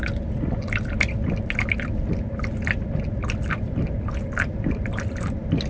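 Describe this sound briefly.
A man gulping a drink from a large aluminium can, with a string of short, irregular swallowing clicks, over a steady low hum in the truck's cabin.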